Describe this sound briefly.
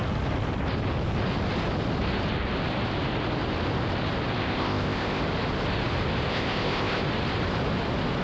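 Loud, steady wind buffeting the microphone, with a low rumble underneath.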